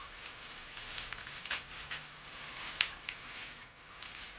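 Scissors snipping through plastic bubble wrap and packing tape, with the wrap crinkling under the hands: scattered short, sharp snips, the loudest about three seconds in.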